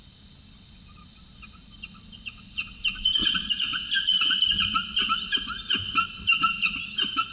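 Peregrine falcons calling in a rapid series of short, sharp notes, several a second, starting about two and a half seconds in as a second falcon lands on the nest-box ledge, with a few knocks on the ledge as it arrives.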